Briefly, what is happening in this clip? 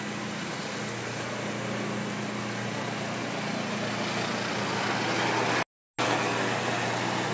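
A boat's engine running with a steady low drone over the rush of water along the hull.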